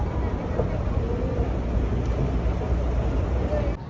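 Low, steady mechanical rumble of a moving escalator, with faint voices in the background. The rumble stops abruptly right at the end.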